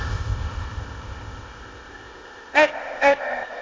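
Intro of a bass-boosted rap track: a heavy sub-bass note that fades out over the first two seconds, then two short vocal shouts about half a second apart near the end.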